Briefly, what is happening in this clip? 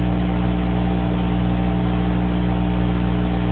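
Steady low electrical hum with a faint hiss underneath: mains hum in the recording's background.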